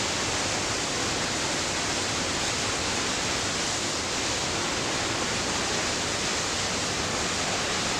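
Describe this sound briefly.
Roaring River Falls, a waterfall in heavy flow plunging through a narrow granite chute into a pool, rushing with a loud, steady, unbroken roar of water.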